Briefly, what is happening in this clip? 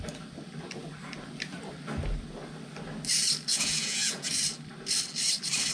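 Small electric steering servo in an RC rock crawler whirring in a run of short bursts as the steering is worked back and forth, after a few faint handling clicks. The test fit shows the servo horn's ball joint still rubbing on the steering bar.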